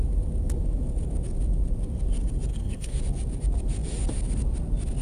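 Steady low background rumble with faint rustling and a few light clicks.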